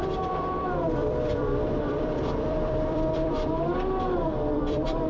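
A skid steer working a hydraulic Harley rake (power rake): a steady machine drone with a whine that dips and rises in pitch as the load changes, and scattered ticks and knocks of debris.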